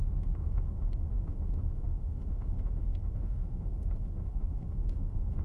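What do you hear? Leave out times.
Car driving over a cobblestone street, heard from inside the cabin: a steady low tyre rumble with a scatter of small clicks and knocks.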